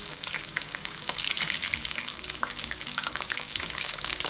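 Cheese samosas deep-frying in oil, a dense, steady crackling sizzle of many small pops.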